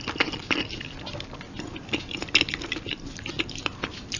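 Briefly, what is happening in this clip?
Close-miked eating sounds: jjamppong noodles slurped and chewed.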